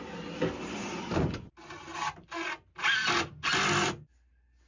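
Power drill driving screws into a wooden frame: a steady run first, then four short loud bursts of the motor, stopping a little after four seconds in.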